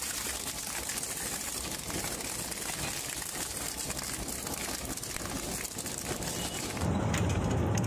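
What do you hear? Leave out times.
Twin-shaft shredder crunching up bicycles: a dense, continuous crackle of metal frames, spokes and tyres snapping between the cutter discs.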